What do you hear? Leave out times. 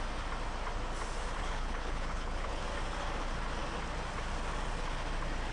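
Freightliner Cascadia semi truck's diesel engine running steadily, a constant low rumble.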